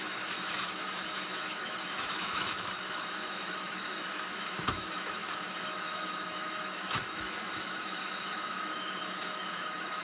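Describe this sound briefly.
A kitchen appliance's electric motor running steadily with an even hum, with a few short knocks and the rustle of baking paper being laid in a metal baking tray.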